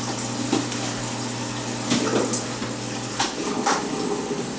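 Fresh salt water running from a Rio pump's hose into a saltwater aquarium, with a low pump hum that stops about three and a half seconds in. A few sharp clicks are heard.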